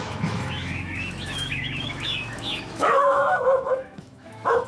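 Birds chirping and singing, then a dog barks loudly about two and a half seconds in and several more times near the end.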